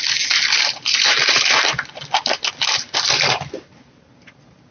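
Foil wrapper of a 2016-17 Upper Deck Series 1 hockey card pack being torn open and crinkled by hand, a rustling run that stops about a second before the end.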